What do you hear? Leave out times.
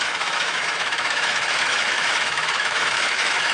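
A DC motor spinning a 3D-printed plastic pericyclic nutating bevel-gear gearbox at high speed (around 1000 RPM): a dense, steady whir and rattle of plastic gear teeth meshing.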